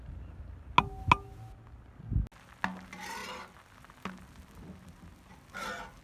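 A spatula knocks twice on the rim of a large cooking pot of minced chicken and egg, ringing briefly. Then a spatula taps and scrapes across a flat griddle, twice in longer strokes, as flatbreads are lifted and turned.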